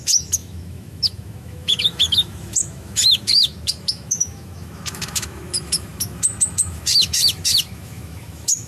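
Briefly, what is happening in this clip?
Male kolibri ninja sunbird singing.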